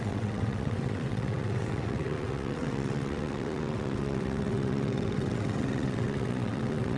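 Diesel engine of a road-paving machine running steadily just ahead, a loud, even drone, with motorcycle engines idling around it.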